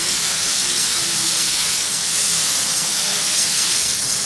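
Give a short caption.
Food sizzling on a hot teppanyaki iron griddle: a steady hiss that grows a little louder, with a few faint clicks from the metal spatulas working it.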